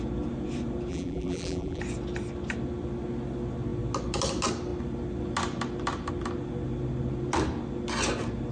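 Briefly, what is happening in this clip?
Small clicks, taps and short scratchy strokes from drawing and painting tools handled on a tabletop, over a steady low hum.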